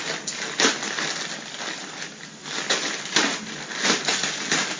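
Plastic mailer bag crinkling and ripping as it is torn open by hand: a string of sharp rips and rustles.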